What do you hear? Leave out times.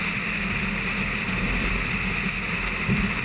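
Car engine droning steadily at cruising speed, with wind and road noise.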